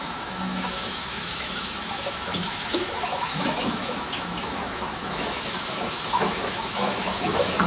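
Water running from a tap into a sink while a baby bottle is rinsed and washed, with a few light knocks of the bottle being handled.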